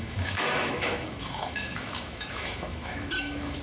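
Spoons clinking and scraping against plates and bowls during a meal: one sharp clink about half a second in, then a few lighter, ringing clinks.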